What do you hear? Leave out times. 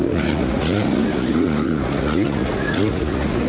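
Dirt bikes racing on an arenacross track, heard on board from the rider's helmet camera, their pitch rising and falling again and again as they rev through the turns.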